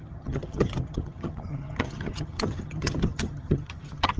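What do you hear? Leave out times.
Irregular clicks, taps and knocks of hands handling gear on a plastic kayak, over a low rumble.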